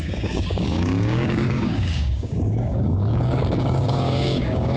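Off-road truck engines running with a steady low rumble, one engine revving up and down in long sweeps a couple of times.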